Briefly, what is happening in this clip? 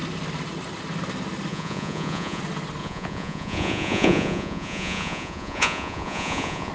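Electric grinding mill switched on and running with a steady motor hum as powder is fed into its funnel.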